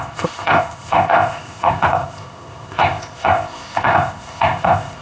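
Gloved hands rolling minced meat into a cevapcici on a wooden cutting board: about a dozen short rubbing strokes against the board, several in quick pairs.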